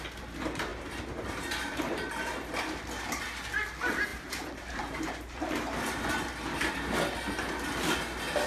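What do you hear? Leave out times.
Young Wheaten and Welsh Terrier puppies playing together: a busy, irregular jumble of small animal sounds and scuffling, with a steady low hum underneath.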